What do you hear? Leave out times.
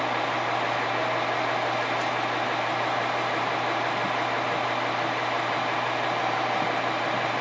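Steady interior noise of a JR Kyushu 817 series electric train, heard inside its motor car KuMoHa 817-518.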